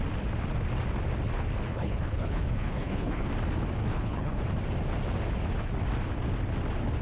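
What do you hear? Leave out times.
Heavy, steady wind buffeting on the microphone of a moving motorbike, with the enduro bike's engine running underneath.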